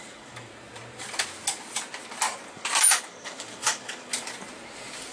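Scattered sharp plastic clicks and clacks as the ABS body and stock of a G36 airsoft replica are handled and adjusted, about a dozen over four seconds, the loudest about two and a half seconds in.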